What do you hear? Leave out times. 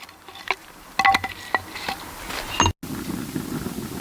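Hatchet splitting firewood into kindling on a wooden chopping stump: a series of sharp, spaced chopping knocks as the blade bites and the wood splits.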